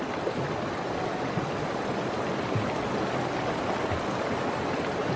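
Fast, cold river water rushing steadily around bison swimming across the current.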